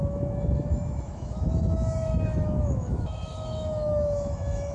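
Small foam RC plane's 2205 brushless motor and propeller whining overhead, its pitch rising and falling twice. Wind rumbles on the microphone underneath.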